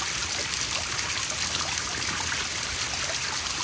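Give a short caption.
Small rock waterfall trickling and splashing steadily into a pond, an even wash of falling water with fine drips.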